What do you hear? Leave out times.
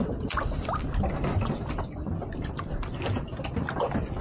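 Water lapping and slapping against a small boat's hull, with scattered small clicks and knocks.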